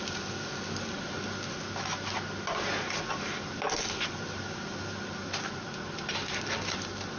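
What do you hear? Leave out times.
Hot oil sizzling around paçanga börek rolls in a frying pan as they are lifted out with metal tongs.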